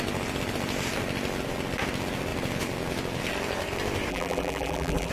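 Chainsaw engine idling steadily, with one sharp crack about two seconds in.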